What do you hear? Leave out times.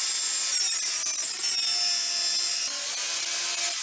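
Electric grinders shaping a steel axe head: a handheld straight rotary grinder with a burr cutting into the metal, the motor whine sagging and recovering as it bites.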